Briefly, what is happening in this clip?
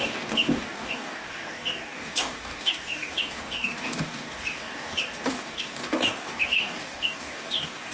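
Three-week-old chicks peeping continuously.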